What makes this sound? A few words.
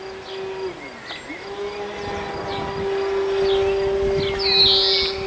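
RC plane motor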